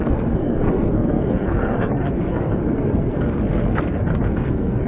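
Steady low rumble of wind buffeting the camera microphone over open sea, with a few faint ticks.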